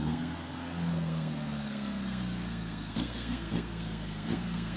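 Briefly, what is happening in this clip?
Off-road trial buggy's engine revving up and down in repeated bursts as it climbs over dirt obstacles.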